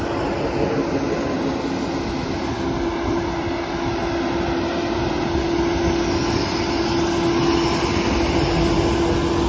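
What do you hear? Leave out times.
Volvo FM 400 heavy-haul truck's diesel engine running under load at crawling speed, a steady drone with a constant hum, hauling a transformer on a multi-axle trailer.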